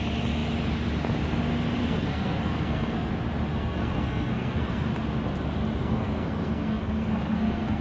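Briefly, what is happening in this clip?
Steady road traffic noise.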